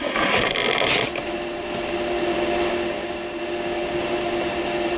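Sears Craftsman router spinning in its mount on a CNC machine, a steady whine over a hiss. Rustling and knocks of camera handling come in the first second or so.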